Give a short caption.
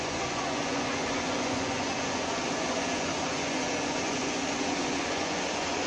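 Steady noise of factory machinery running.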